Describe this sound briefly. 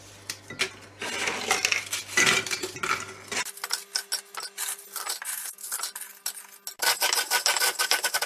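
Dry cinnamon biscuits snapped into pieces and dropped into a ceramic jug, with irregular cracks and clatters.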